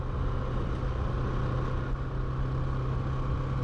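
Bajaj Pulsar 200NS single-cylinder engine running at a steady cruising speed, its hum holding one pitch, with road and wind rumble underneath.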